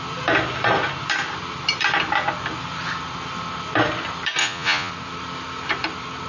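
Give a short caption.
Metal clanks and clinks from hand-bending square iron bar on a steel bench jig.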